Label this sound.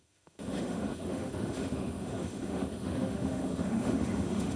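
gas forge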